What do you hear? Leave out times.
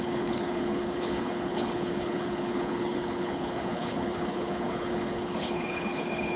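Repeated short hissing bursts of an aerosol spray-paint can, over a steady mechanical hum.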